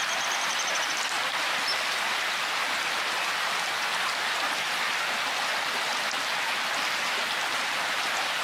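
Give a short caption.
Steady, even hiss like falling rain.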